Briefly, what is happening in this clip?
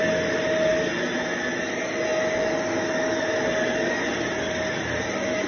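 Upright vacuum cleaner running steadily as it is pushed over carpet: a constant motor hum and airflow noise with a steady whine.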